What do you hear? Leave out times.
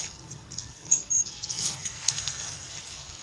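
Hands crumbling loose, damp potting soil into a small plastic flower pot and pressing it around a cutting: soft rustling with a few sharper scratchy crackles.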